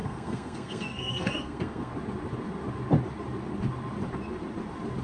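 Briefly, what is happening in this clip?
Potter's wheel turning with a steady rumble and faint hum.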